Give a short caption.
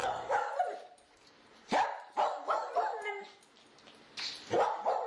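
A dog barking in three bursts of several short barks each.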